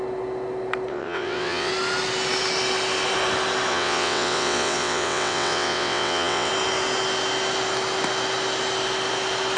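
iluminage Touch IPL hair-removal device powering on: a click about half a second in, then its internal cooling fan spins up with a rising whine that levels off. The fan then runs on as a steady rushing hum.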